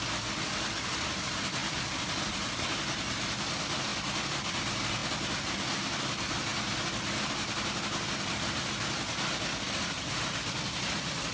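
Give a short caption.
Top Fuel dragster's supercharged nitromethane V8 idling steadily during a pit warm-up, loud and unchanging.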